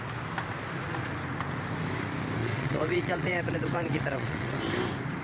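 A motorcycle running steadily while riding through street traffic, a continuous low engine hum mixed with road and wind rumble. A voice is heard briefly about halfway through.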